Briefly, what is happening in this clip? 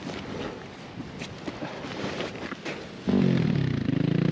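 Adventure motorcycle stuck in wet sand and beach stones, revved hard with its rear wheel spinning and flinging gravel as it is pushed.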